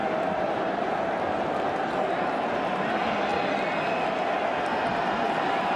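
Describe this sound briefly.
Steady stadium crowd noise: the even murmur of a large crowd of spectators.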